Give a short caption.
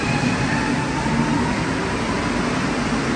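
Montreal Metro rubber-tyred train pulling out of the station.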